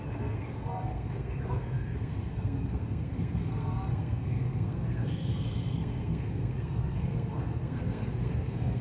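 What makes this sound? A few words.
train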